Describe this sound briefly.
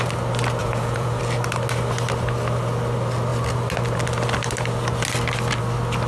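Irregular short crinkles and clicks, like light handling of plastic wrapping, scattered over a steady low hum.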